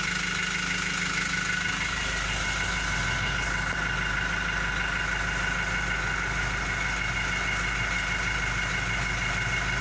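Truck engine idling steadily, heard from inside the cab, with a steady high whine over the low rumble.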